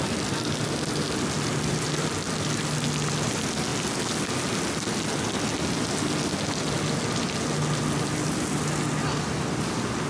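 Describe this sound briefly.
Steady hiss of light rain falling on wet paths and grass, with faint ticks of drops.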